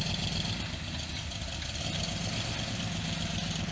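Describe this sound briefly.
Chevrolet Corvette C3's V8 engine, breathing through side-pipe exhausts, running and being revved.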